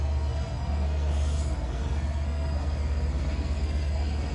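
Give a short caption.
Diesel locomotive engine running with a steady, loud low drone.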